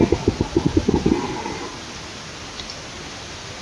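Computer keyboard typing: a quick run of about ten keystrokes over the first second and a half, then near silence.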